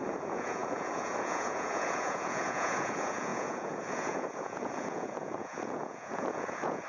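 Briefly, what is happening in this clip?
USAF C-130 Hercules' four turboprop engines and propellers running as the aircraft touches down and rolls along the runway.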